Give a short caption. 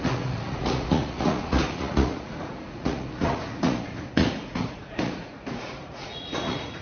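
Boxing gloves landing in quick irregular thuds and slaps on gloves, arms and padded headgear during sparring.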